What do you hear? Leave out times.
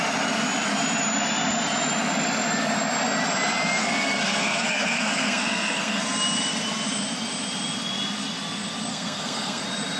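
Helicopter turbine engine spooling up.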